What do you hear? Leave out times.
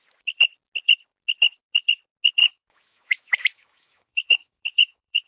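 Common quail calling.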